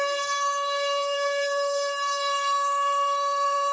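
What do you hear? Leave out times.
A siren sounding one long, steady tone at a single unchanging pitch. It is the one-minute commemorative siren sounded in memory of the victims of the 30 September 2009 earthquake.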